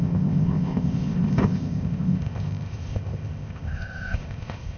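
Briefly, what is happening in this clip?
BMW X5's engine pulling at low speed as the SUV crawls up a rocky off-road climb, its exhaust running through a muffler delete, with scattered crunches and clicks from rocks under the tyres.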